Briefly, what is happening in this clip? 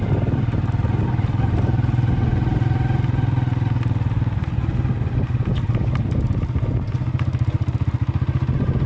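Motorcycle engine running as the bike is ridden along a rough lane.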